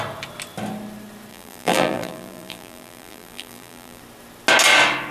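Metal clinks and clanks of a drill chuck, chuck key and hole saw being handled over a milling machine's steel table. There are a few small clinks at first, a ringing clank about one and a half seconds in, and the loudest clank about four and a half seconds in, which rings on for about a second.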